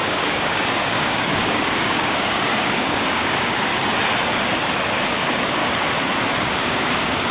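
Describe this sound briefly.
Small waterfall pouring into a pool below: a steady, even rush of falling water with no break.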